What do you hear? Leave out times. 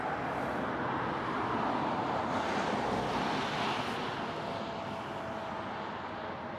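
Road traffic on a busy dual carriageway: a continuous wash of tyre and engine noise that swells and eases as vehicles pass.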